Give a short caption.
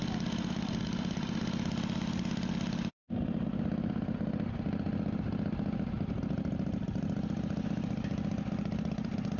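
Motor vehicle engine running steadily.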